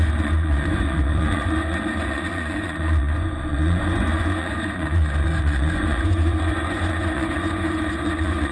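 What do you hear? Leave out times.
Small vehicle engine running loud, its pitch rising and falling over and over as the throttle is worked, over a heavy low rumble.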